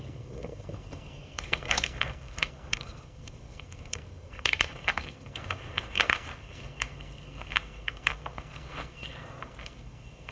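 Chopsticks stirring and lifting buckwheat noodles in a plastic takeout container, giving irregular clicks and crackles as they knock the container and break up the seaweed topping. Clusters of these come about 1.5, 4.5 and 5.5 seconds in, over a steady low room hum.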